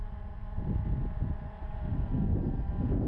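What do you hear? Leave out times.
DJI Phantom 2 quadcopter's motors and propellers humming steadily as it descends to land.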